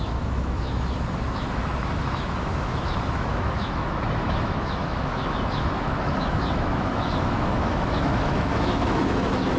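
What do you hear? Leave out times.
Downtown street traffic running steadily.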